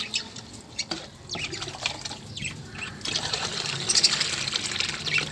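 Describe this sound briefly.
Water poured into a glazed clay water bowl, splashing in two spells.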